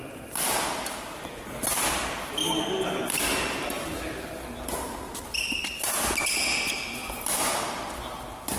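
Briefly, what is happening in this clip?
Badminton rally.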